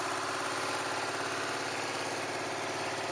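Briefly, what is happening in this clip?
Detroit Diesel 12V71 two-stroke V12 diesel engine running loud and steady.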